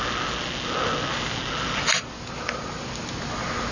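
A single sharp click about halfway through, followed by a few faint ticks, over a quiet outdoor background.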